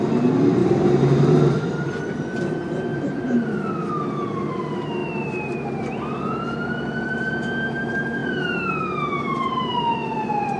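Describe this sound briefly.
A 2017 NovaBUS LFS bus's Cummins L9 diesel engine running as the bus drives, heard from inside the cabin.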